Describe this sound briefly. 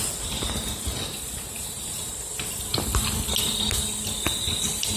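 Steady high-pitched chirring of crickets.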